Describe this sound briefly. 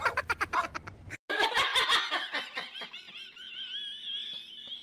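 High-pitched, wavering laughter that rises in pitch and slowly fades.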